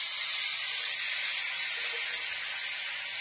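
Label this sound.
sizzling steak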